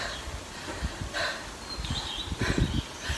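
A kettlebell sport athlete's hard breathing, a short forceful breath about once a second, while she holds two kettlebells in the rack position between lifts.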